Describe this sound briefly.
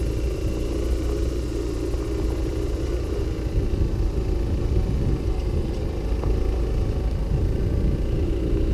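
A vehicle driving, heard from a camera mounted on it.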